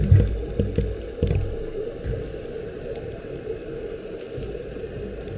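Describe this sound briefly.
Underwater ambience heard through a camera housing.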